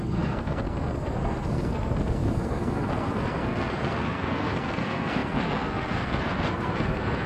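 Strong wind buffeting the microphone over the steady rush of heavy surf at high tide, the noise growing fuller and brighter about three seconds in.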